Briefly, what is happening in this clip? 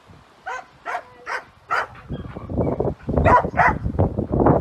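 A puppy giving short, high yips and barks.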